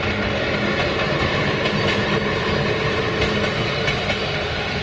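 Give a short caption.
Train passing with a locomotive running and a rumble of wheels.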